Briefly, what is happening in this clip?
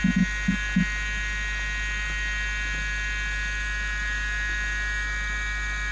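A few dull thuds of hands patting and pressing wet clay on a kiln wall.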